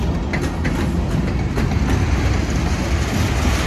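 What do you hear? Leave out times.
CSX freight train rolling past at close range: a steady heavy rumble with the wheels clacking over the rail joints.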